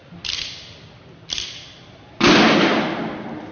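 Banda de guerra drum line striking three sharp unison hits about a second apart, the third much louder and ringing out as it fades.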